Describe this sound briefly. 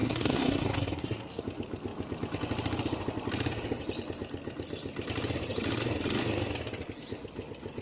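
Suzuki Yes 125 motorcycle's single-cylinder four-stroke engine running and being revved.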